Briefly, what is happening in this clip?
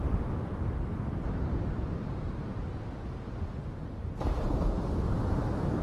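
Rough storm surf breaking and washing with wind.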